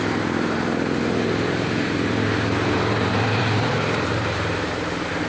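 An engine humming steadily, growing louder about halfway through and then easing off, like a passing vehicle.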